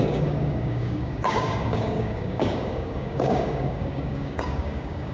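Badminton rally: rackets striking a shuttlecock in a string of sharp hits, about six in all, roughly a second apart.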